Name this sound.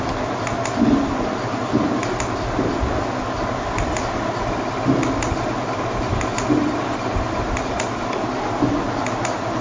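computer clicks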